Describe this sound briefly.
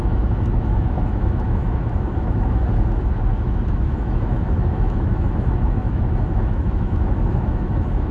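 Steady cabin noise of a car cruising at freeway speed, a deep even rumble of road and engine noise heard from inside the car.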